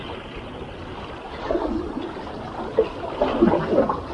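Calm sea water lapping and sloshing against shoreline rocks, with louder irregular splashes about two seconds in and again between three and four seconds.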